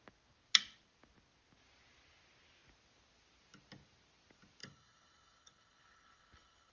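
Sharp clicks from a Marlec Solar iBoost control board under test: one loud click about half a second in, then several fainter clicks around three and a half to five and a half seconds in as its push buttons are pressed to switch on manual boost.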